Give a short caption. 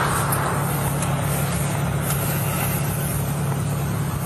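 Car engine idling steadily close by, a low even hum.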